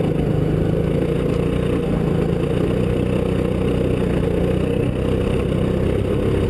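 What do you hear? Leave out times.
Go-kart engine running steadily, heard on board the moving kart. The pitch shifts slightly now and then but never rises or falls sharply.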